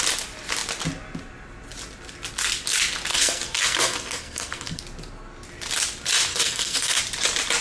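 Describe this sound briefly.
Foil wrapper of a trading-card pack crinkling as it is torn open and handled, in several short spells of sharp crackling with quieter gaps between them.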